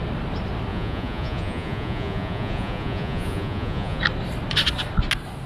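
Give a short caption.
Steady city background noise with a low hum of distant traffic.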